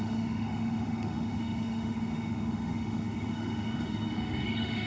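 Combine harvester working, with a tractor running alongside: a steady, unchanging engine drone with a constant hum.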